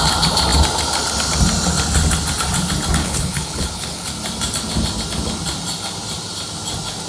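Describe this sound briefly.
Live steam model locomotive running on tinplate O gauge track, its wheels rumbling on the rails under a steady hiss of steam.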